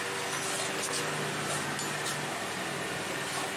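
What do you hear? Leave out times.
Steady workshop hum and noise with a few light clicks and knocks from handling.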